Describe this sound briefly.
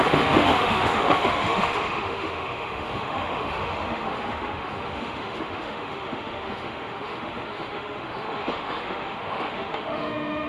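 Passenger train of blue ICF coaches running past at speed: loud rumble and clickety-clack of wheels over the rail joints, fading as the train draws away.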